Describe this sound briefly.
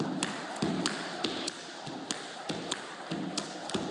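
Skipping rope doing double unders.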